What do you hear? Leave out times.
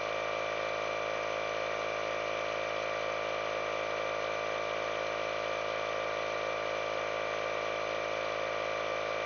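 Milwaukee M12 cordless compact inflator running steadily with a constant mechanical drone, its compressor pumping air into a tire that is still well below the 12 PSI set point.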